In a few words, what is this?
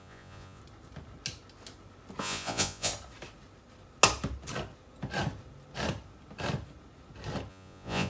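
can opener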